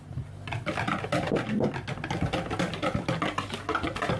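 Wire balloon whisk beating eggs in a plastic mixing bowl. It makes a rapid, steady clatter of wires scraping and tapping against the bowl, starting about a second in.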